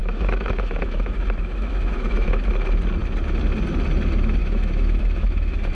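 Racing kart's Briggs & Stratton LO206 single-cylinder four-stroke engine running steadily, picked up by the onboard camera with heavy low rumble.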